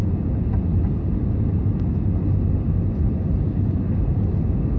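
Steady, loud low rumble of an Airbus A319's jet engines and rushing air, heard from inside the economy cabin as the airliner climbs out at takeoff thrust.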